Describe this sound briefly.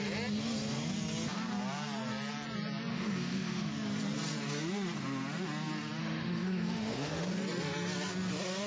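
Racing ATV (quad) engines revving hard, their pitch climbing and falling again and again as they accelerate and back off through the turns. At times more than one engine is heard at once.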